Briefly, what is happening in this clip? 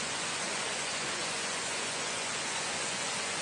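Waterfall: many thin streams falling over a mossy cliff into a pool, a steady, even rushing of water.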